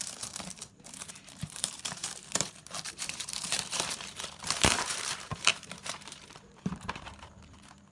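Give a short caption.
Clear plastic wrapping on a boxed tablet crinkling and crackling as it is handled and pulled at, in dense spells for most of the stretch.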